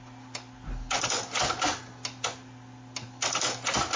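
Cassette deck mechanisms of a Panasonic RX-DT680 boombox clicking and clattering in two quick runs, about a second in and again near the end, over a steady low hum. The deck fails to work properly because its oxidised detector switches still make poor contact after a spray of contact cleaner.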